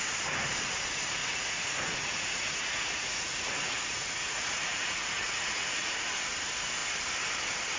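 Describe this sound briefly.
Steam train running steadily: a continuous hiss of steam.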